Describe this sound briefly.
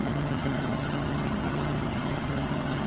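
Steady, even hum of induction brazing equipment (induction heating machine and its water-cooling chiller) running, with a low steady tone and no change in level.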